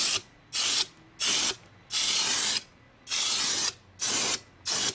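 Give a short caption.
Homemade venturi spray gun, a compressed-air blow gun drawing paint up a pen tube from a plastic cup, fired in repeated bursts of loud air hiss as it sprays.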